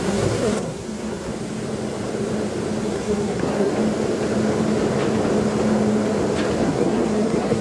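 Generator and the grain-handling equipment it powers running steadily as wheat is unloaded from gravity wagons into the pit, with a constant hum. The higher hiss drops off about a second in.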